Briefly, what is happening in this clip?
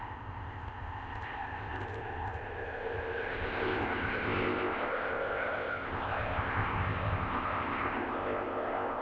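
Boeing 787 airliner's jet engines running as it rolls along the runway.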